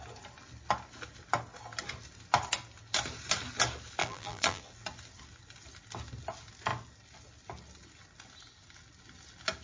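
Metal spatula scraping and knocking against a stainless steel kadai as thick rice-flour dough is stirred and cooked on the stove, in irregular clicks and scrapes that come thickest in the first half.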